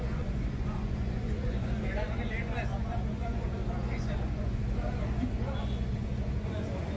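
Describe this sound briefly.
A steady low engine hum runs under indistinct chatter.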